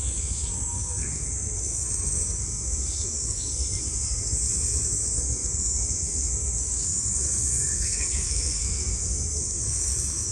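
Steady high-pitched chorus of summer insects, shrilling on without a break, over a faint low rumble.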